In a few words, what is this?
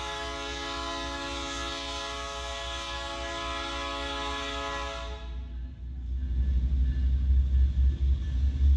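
diesel locomotive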